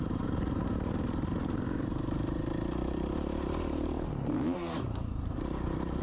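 Dirt bike engine running steadily under way. About four and a half seconds in, its pitch briefly dips and swings back up.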